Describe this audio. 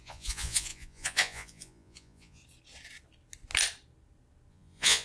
Taurus G2c Misc. Foley
Miscellaneous magazine release, reload, racking, and handling of my 9mm Taurus G2c. Multi-purpose. Recorded indoors using a Blue-Yeti microphone. Cleaned in Audacity.
9mm, action, firearm, foley, game, glock, gun, handgun, handle, handling, metal, military, misc, miscellaneous, pistol, police, rack, racking, reload, shooter, slide, Taurus, war, weapon